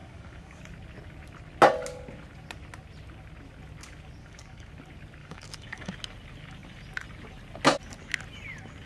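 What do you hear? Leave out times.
Eggs cracked against the rim of a stainless steel mixing bowl: a few sharp taps spread out.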